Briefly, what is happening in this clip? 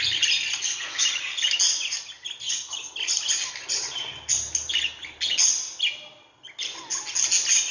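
Female budgerigar chattering and warbling: a fast stream of chirps and squeaks.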